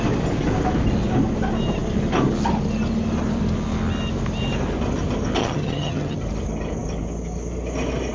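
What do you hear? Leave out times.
A heavy truck driving along a dirt road.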